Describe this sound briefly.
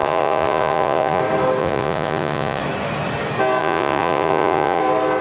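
Locomotive air horn sounding four blasts, long, long, short, long (the grade-crossing signal), over the steady rolling and clatter of passenger cars passing on the rails.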